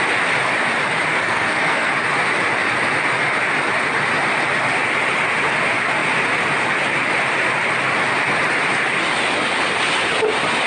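A steady, even rush of water: rain and running floodwater. There is one brief sharp sound about ten seconds in.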